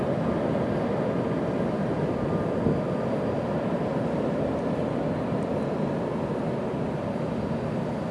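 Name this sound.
train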